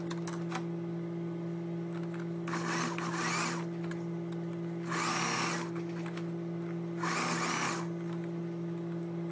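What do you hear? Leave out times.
Singer electric sewing machine running as fabric is stitched, a steady motor hum.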